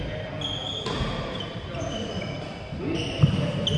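Badminton doubles rally on a wooden indoor court: rackets striking the shuttlecock, shoes squeaking on the floor and feet landing. There are a couple of sharp hits near the end.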